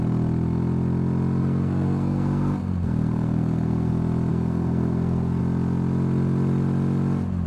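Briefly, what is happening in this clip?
Benelli TNT 125's single-cylinder four-stroke engine running through its stock exhaust while riding. The pitch climbs in each gear and drops sharply at each of several gear changes.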